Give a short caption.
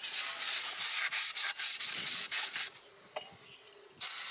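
A cloth wiping a new brake disc in quick rubbing strokes.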